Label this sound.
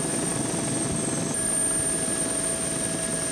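helicopter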